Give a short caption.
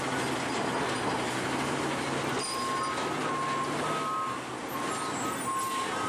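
Front-loader garbage trucks at work.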